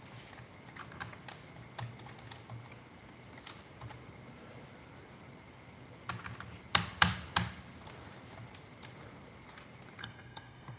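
Typing on an external computer keyboard: scattered, faint keystrokes, with a short run of louder key strikes a little past the middle.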